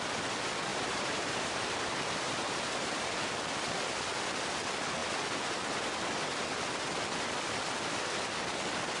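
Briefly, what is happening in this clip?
Steady rushing wind noise over an onboard camera microphone on an open-wheel race car at speed. It is an even hiss with no engine pitch heard through it.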